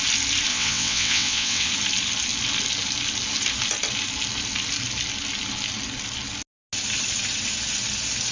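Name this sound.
frying steak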